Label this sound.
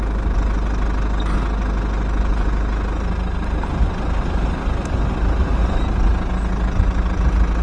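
engine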